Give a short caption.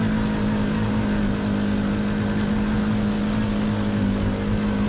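CFMoto CForce 450L ATV's single-cylinder engine running while riding at a steady pace.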